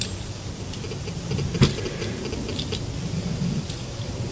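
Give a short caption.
Pizza-cutter wheel rolling through soft dough on a board, faint.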